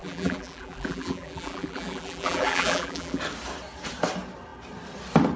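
A cardboard carton scraping and knocking lightly on the floor as a cat pushes it along with its head stuck inside, with a longer scrape about two and a half seconds in and a sharper knock near the end.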